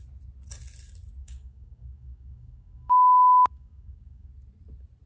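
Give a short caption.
A lip liner pencil being turned in a small handheld sharpener: a few short, high scraping twists.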